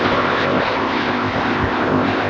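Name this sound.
jet aircraft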